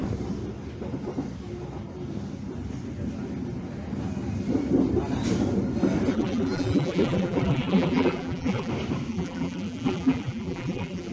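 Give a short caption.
Passenger train running along the track, heard from inside the coach at an open window: a steady rumble of wheels on the rails, broken by irregular sharp clacks as the wheels cross rail joints.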